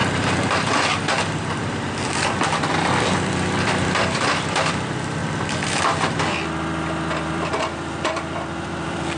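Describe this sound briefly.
A machine engine running with shifting pitch.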